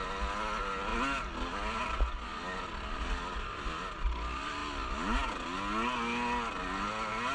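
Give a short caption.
Off-road vehicle engine revving up and down over and over while being ridden.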